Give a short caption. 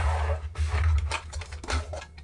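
Miniature Henry desk vacuum's small electric motor whining steadily.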